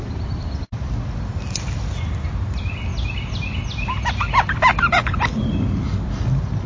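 Wild birds calling: a short run of quick, high, falling notes about two seconds in, then a burst of rapid chattering calls around the middle, over a steady low rumble.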